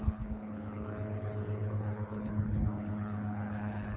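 A steady low motor hum held at one constant pitch.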